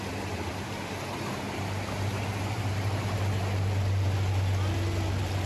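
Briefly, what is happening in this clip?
Fast mountain stream rushing over rocks, a steady noise of running water.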